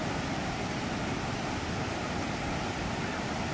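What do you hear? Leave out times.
Hogenakkal Falls, a large waterfall, gushing into a rocky gorge: a steady, even rush of falling water.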